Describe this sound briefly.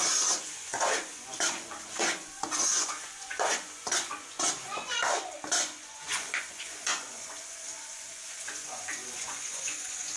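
Steel spoon stirring and scraping mutton and egg in a hot aluminium kadai.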